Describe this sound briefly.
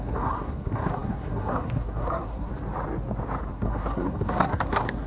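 A show-jumping horse's hooves at the canter on sand arena footing: a steady rhythm of footfalls, each stride hitting the ground in turn, over a low outdoor rumble.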